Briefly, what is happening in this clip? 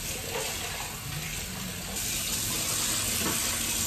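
A few knocks and clinks as a stainless steel bowl is handled.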